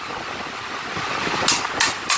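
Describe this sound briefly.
Sharp knocks and clicks at irregular intervals, often two close together, as a steel punch is worked into a board to bore a hole, over a steady background noise.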